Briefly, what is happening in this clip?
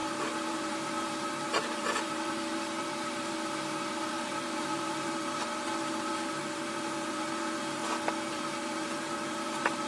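Steady machine hum with several fixed pitches in the background. A few soft clicks and scrapes come from a stick spreading furnace cement on a steel knife blade.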